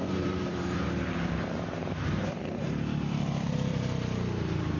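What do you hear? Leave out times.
Vintage racing car engines accelerating hard one after another.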